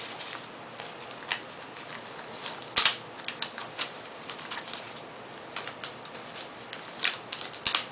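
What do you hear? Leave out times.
Sheet of paper being folded and creased by hand: irregular crinkles and rustles with sharp little crackles and taps as the fingers press the folds flat.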